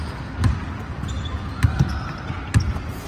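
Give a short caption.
Basketballs bouncing on a hardwood gym floor.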